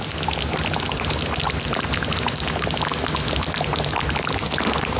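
Chicken marsala's mushroom cream sauce simmering in a cast-iron skillet on low-medium heat: steady bubbling with many small pops and crackles, over a low steady hum.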